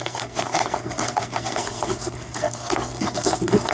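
Crinkly yellow plastic wrapping around a bundle of coin capsules being twisted and pulled at by gloved hands, an irregular run of crackles and clicks.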